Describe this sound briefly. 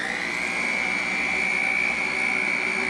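Electric stand mixer switched on, its motor whine rising quickly to a steady high pitch as the wire whisk beats thick oatmeal raisin cookie dough.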